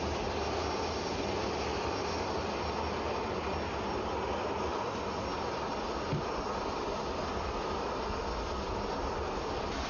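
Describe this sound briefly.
Jet aircraft turbine noise running steadily and loud, a constant rumble and whine whose tone mix shifts a few times.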